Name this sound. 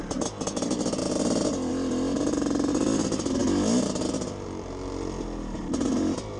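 dirt bike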